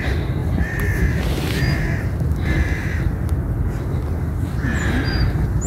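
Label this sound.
bird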